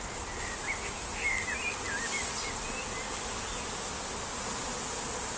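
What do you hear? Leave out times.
A honeybee colony in an opened box hive buzzing steadily, thousands of bees covering the combs they are building.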